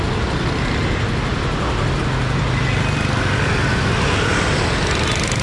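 Steady road traffic: scooters and cars running together as one continuous engine hum and tyre noise, heard from a moving motorbike in the flow. There is a little extra hiss about five seconds in.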